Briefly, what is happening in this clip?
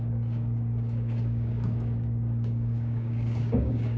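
Steady low hum throughout, with a few soft thumps as a person works through push-ups with feet on an exercise ball.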